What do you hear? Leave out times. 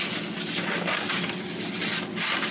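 Scissors cutting out a shape from a sheet of paper: a run of short, irregular snips, with the paper rustling as it is turned between cuts.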